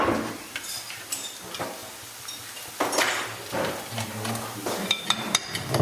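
A utensil scraping crème fraîche out of a plastic tub and tapping against a ceramic mixing bowl, then beating eggs in the bowl with rapid clicks against its side from about five seconds in.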